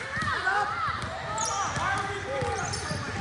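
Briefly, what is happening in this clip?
Basketball being dribbled on a hardwood gym floor, repeated bounces during live play, with players' voices calling out across a large gym.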